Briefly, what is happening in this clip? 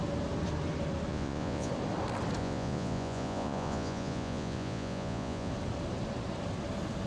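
2006 Chevrolet C4500 bucket truck running while its ETI aerial boom lowers and swings, heard at a distance as a steady noisy rush with a faint steady hum and a few light clicks.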